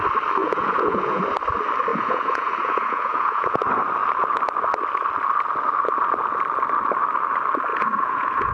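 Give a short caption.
Underwater ambience from a camera held below the surface on a shallow reef: a steady rushing hiss with many scattered sharp clicks and a few low thuds.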